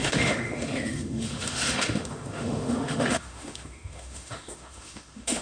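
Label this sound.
bird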